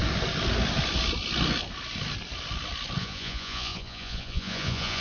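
Water rushing and splashing around a moving longtail boat, with a low rumble underneath.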